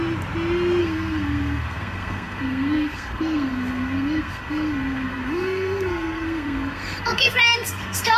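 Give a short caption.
A young girl humming a wandering tune to herself.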